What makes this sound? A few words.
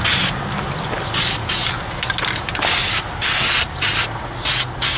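spray can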